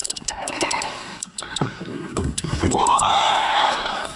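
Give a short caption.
Spinning reel's drag buzzing steadily as a hooked fish runs and strips line off.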